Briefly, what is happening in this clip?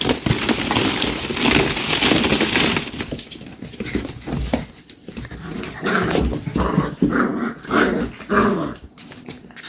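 Goldendoodle puppies play-fighting.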